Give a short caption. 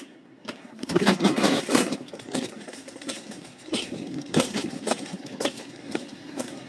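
Summer bobsled running down a stainless-steel trough track.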